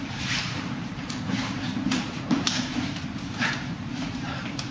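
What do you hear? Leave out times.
Irregular sharp slaps and knocks of forearms and hands meeting as two Wing Chun practitioners strike and block at close range, over rustling clothes and heavy breathing.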